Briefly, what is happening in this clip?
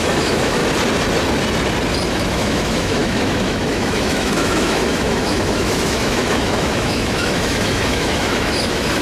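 A train rolling steadily past, its wheels clicking over the rail joints in a dense, continuous rumble.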